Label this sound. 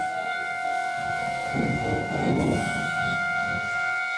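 level crossing alarm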